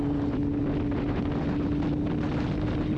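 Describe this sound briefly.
2010 Kawasaki Z750's inline-four engine running through an Akrapovic exhaust with the dB killer removed, cruising.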